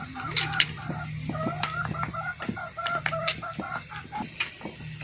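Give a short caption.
Stone pestle knocking and grinding roasted tomatoes in a wooden mortar, with a metal spoon clinking against the pestle and the mortar's rim: a run of irregular sharp clicks and knocks.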